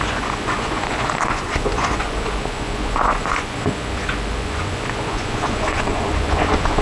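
Close handling noise of a BlackBerry Pearl 8110 phone being squeezed and turned in the hands on a desk: scattered clicks and taps of its plastic case amid fingers rubbing over it. The sharpest clicks come about one and a half seconds in, around three and a half seconds in and near the end.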